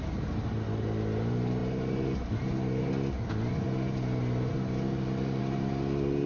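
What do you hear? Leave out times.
Side-by-side UTV engine running hard, its revs dipping and climbing again several times as the throttle comes off and back on, with a fainter whine that rises and falls with engine speed.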